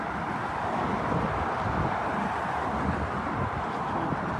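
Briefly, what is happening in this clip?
Loud steady rushing noise of outdoor machinery or traffic, with footsteps on asphalt.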